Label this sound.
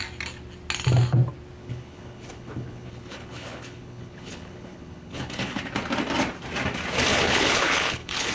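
spray can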